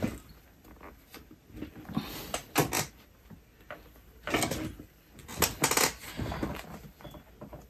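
Fabric and a zippered purse being handled and shifted under a sewing machine's presser foot: a few separate rustles and light knocks at irregular intervals, with quiet between.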